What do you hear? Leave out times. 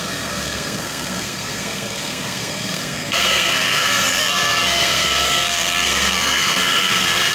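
Electric dog-grooming clippers running with a steady buzz as they are worked through a Bichon Frise's curly coat.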